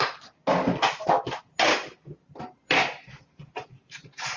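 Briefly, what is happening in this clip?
Metal trading-card tins and their lids being handled and set down on a glass counter: a scattered string of sharp clicks, taps and knocks.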